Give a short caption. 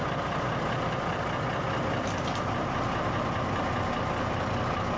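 A boat engine idling with a steady drone and hum that does not change.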